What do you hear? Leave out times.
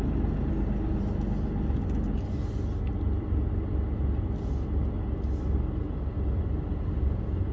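Semi-truck's diesel engine running with a steady low rumble.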